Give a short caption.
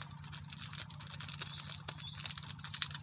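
Steady high-pitched insect chorus.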